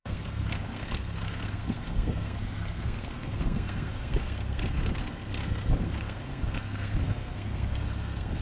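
Small outboard motor running steadily, pushing a sailing yacht along, with wind buffeting the microphone.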